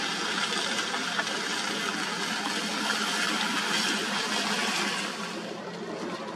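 Rain falling steadily, a dense hiss with fine pattering, becoming quieter about five and a half seconds in.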